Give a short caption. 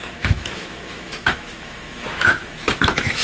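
Dog and cat at rough play.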